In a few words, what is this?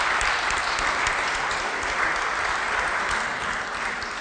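applause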